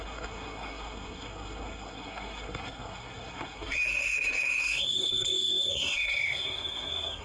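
A man whistling a loud, shrill signal with his fingers to his mouth, starting about three and a half seconds in. It holds one high note, jumps to a higher one for about a second and a half, then cuts off.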